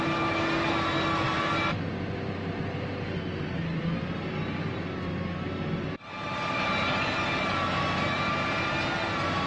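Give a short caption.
New Holland T6.180 Methane Power tractor's 6.7-litre methane engine running under load while pulling a tillage implement through stubble. It is heard in several short cuts, the engine note jumping between them.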